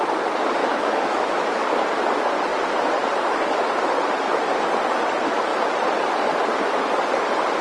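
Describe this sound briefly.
Fast-flowing river water rushing over rapids, a steady even rush with no breaks.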